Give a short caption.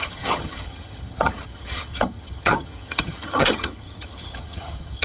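Scattered sharp clicks and knocks of a hand grease gun being handled and worked onto the snowmobile's grease fittings, with rubbing and shifting on a wooden pallet.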